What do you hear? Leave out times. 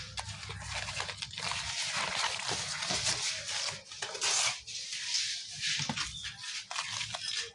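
Banana leaves rustling and crackling as they are handled and folded into parcels.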